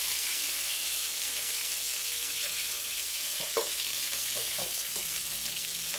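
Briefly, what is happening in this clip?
Chile-soaked pambazo bread frying in hot oil in a skillet: a steady sizzle.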